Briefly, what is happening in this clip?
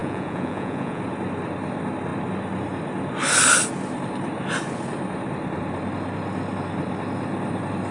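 A man weeping quietly behind his hands.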